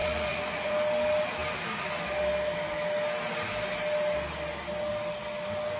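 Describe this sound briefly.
Red upright vacuum cleaner running with a steady motor whine, its hose attachment worked back and forth over sofa upholstery.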